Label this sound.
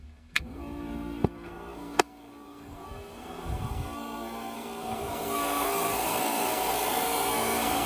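fuel pump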